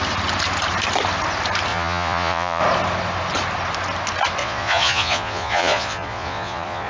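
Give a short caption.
Shallow water sloshing and trickling, broken by many short sharp splashes, as a Shiba Inu paws and snaps at the water trying to catch fish.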